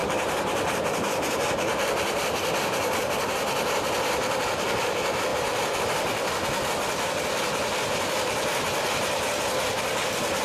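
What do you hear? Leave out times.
15-inch-gauge park railway steam locomotive running along the track, heard from the car right behind it: a steady rush of exhaust, running gear and wheels on the rails.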